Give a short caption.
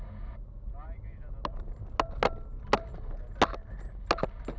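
Car cabin on a rough dirt road.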